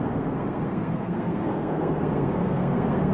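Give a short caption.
Engine and road noise of a minivan driving steadily along a road.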